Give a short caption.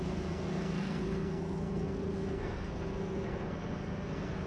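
Go-kart running at speed, heard from on board.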